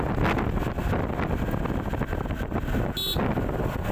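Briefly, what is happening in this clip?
Wind rushing over the microphone of a motor scooter riding at about 50 km/h, with the vehicle's running noise underneath.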